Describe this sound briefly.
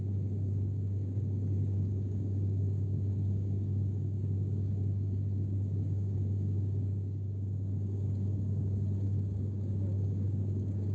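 Cabin drone of an ATR 72-600 turboprop in flight: its engines and propellers make a loud, steady low hum of constant pitch with a rumble over it.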